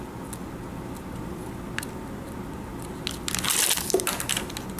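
Crinkling of a syringe's sterile plastic-and-paper packaging being handled, in a burst about three and a half seconds in. A single click comes about two seconds in, over a steady low hum.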